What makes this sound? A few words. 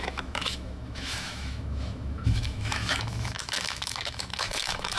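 trading cards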